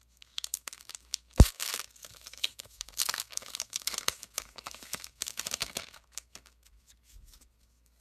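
Foil Pokémon booster pack wrapper being torn open and crinkled in the hands, with one sharp click about one and a half seconds in. The crinkling stops near the end, leaving only faint handling sounds.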